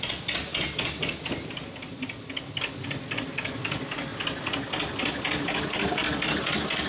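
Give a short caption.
Small narrow-gauge diesel locomotive engine starting up and running with a rapid, even chugging.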